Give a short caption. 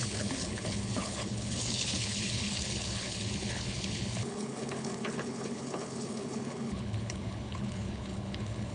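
Korean fish cakes and vegetable strips sizzling in hot oil in a nonstick frying pan while being stir-fried with a wooden spatula, with a few sharp taps of the spatula on the pan. The sizzle jumps and drops in strength several times.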